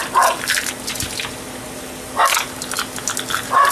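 A dog barking in short bursts: two quick barks at the start, another about two and a half seconds in and one more near the end. A faint steady hum runs underneath.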